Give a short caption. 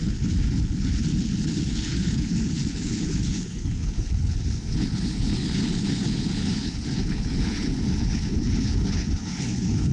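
Wind rumbling on the microphone at speed, with a steady hiss of snow sliding under the filming rider on packed snow.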